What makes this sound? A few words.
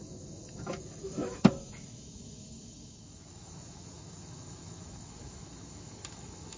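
grill grate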